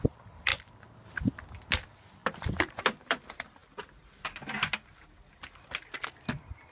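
Footsteps on a concrete path with the knocks and rubbing of a handheld phone being carried: a run of irregular sharp clicks and knocks, busier around two and a half and four and a half seconds in.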